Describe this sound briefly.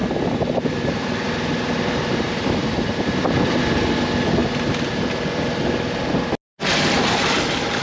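A small sailboat's auxiliary engine running steadily under the rush of wind and water.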